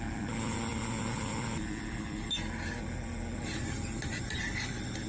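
Small gas canister camping stove burning steadily under a pot of baked beans, with a few light clicks and knocks from about halfway through.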